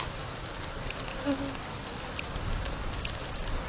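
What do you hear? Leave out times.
Buzzing of a crowd of Russian honey bees swarming the entrance of a cardboard nuc box.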